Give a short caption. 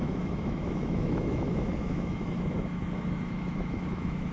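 Motorcycle engine running steadily at cruising speed, heard from the moving bike, under a steady rush of wind and road noise.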